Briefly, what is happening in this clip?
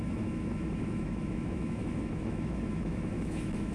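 Boeing 737-800's CFM56 turbofan engines at takeoff thrust during the takeoff roll, heard inside the cabin: loud, steady engine noise with several steady whining tones above it.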